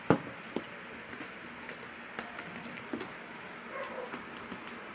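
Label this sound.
handling noise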